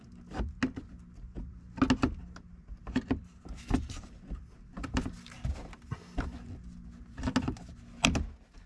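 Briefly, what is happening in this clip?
Plastic lower trim piece of a Kia Telluride rear bumper being pried loose with a flat pry tool: irregular sharp clicks, snaps and knocks of plastic clips and tabs as it is worked down, over a faint steady low hum.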